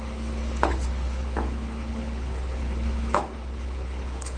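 Sharp metallic clicks as a hard drive's small neodymium magnet snaps against and is worked on a steel screwdriver shaft: two loud ones about 2.5 seconds apart, with fainter clicks between and near the end, over a steady low hum.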